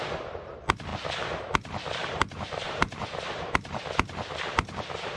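Explosive cracks, about seven in five seconds at uneven spacing, over a steady hiss.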